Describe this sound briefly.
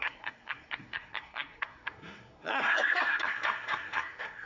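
A man laughing hard: a high, drawn-out cackle.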